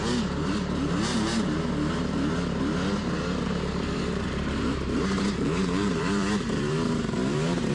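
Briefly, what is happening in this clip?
Off-road engines revving up and down over and over: a dirt bike running close by and a quad bike working its way up a steep, muddy ditch bank.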